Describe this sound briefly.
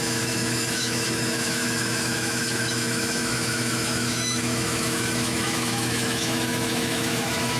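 Marvel 15A9 horizontal band saw running, its blade cutting down through a wooden block.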